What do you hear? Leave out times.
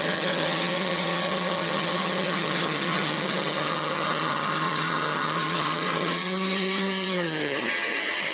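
Electric palm sander running at a steady hum while bolted to a stainless steel fryer pan, shaking it as a makeshift ultrasonic parts cleaner.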